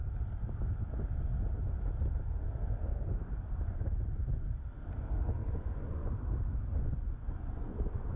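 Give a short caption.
Wind buffeting the microphone of a chest-mounted action camera on a moving bicycle, over road traffic noise.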